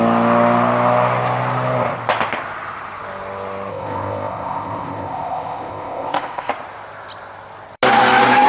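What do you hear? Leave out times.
Ford Focus RS MK3's turbocharged 2.3-litre four-cylinder with a modified exhaust, accelerating hard.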